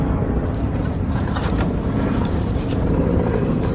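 Foil trading-card packs being handled and pushed into their cardboard box, a few short rustles and taps, over a steady low background rumble.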